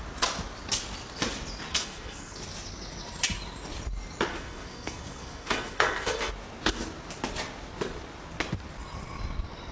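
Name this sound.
footsteps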